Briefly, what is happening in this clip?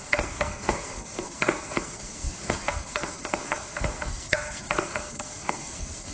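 A utensil stirring and scraping in a frying pan.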